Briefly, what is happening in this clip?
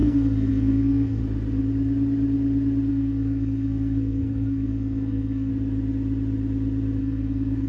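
A 1993 Nissan Skyline GT-R's RB26DETT twin-turbo straight-six, breathing through a Fujitsubo front pipe, SARD catalyser and SACLAM silencer.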